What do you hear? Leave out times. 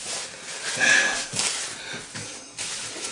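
Rustling and crinkling of white wrapping being pulled and handled as a figurine is unwrapped.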